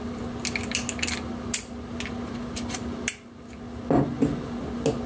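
Small metal clicks and scrapes of a steel pick working inside a 3/4-inch ratchet head to pry out its top piece, then a single louder metal clunk with a short ring a little after four seconds in, followed by a few light clicks.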